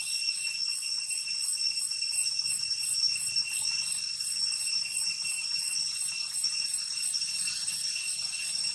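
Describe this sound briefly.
Cicadas buzzing steadily in a high, shrill chorus with a fast, even pulse.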